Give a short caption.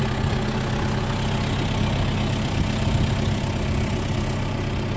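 Kubota M7060 tractor's four-cylinder diesel engine idling steadily.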